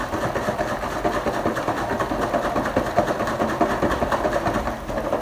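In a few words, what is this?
shaker bottle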